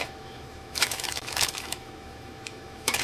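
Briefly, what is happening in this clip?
Paper wrapping crinkling and rustling as it is unwrapped from a plastic model-car part.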